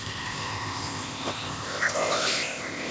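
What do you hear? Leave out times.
Street traffic: motorbike and car engines passing.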